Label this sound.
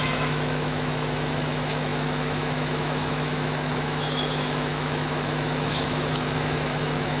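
hum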